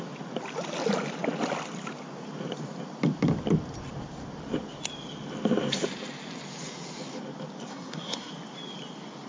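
Handling noise in a canoe: scattered knocks and clicks of a fishing rod, baitcasting reel and paddle against the hull, over a steady background hiss, with a brief higher hiss about five and a half seconds in.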